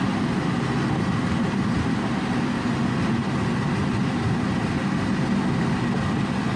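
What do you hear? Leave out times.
Egg tofu and minced pork braising in a pan over a gas burner: a steady low rumble of flame and simmering sauce.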